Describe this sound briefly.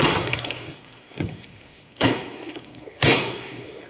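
Hardcover books slammed flat onto tabletops by several people together, as rhythmic percussion.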